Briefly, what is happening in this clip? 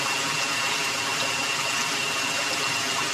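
Steady rushing of a rainforest stream.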